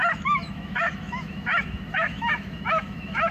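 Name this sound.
hound dog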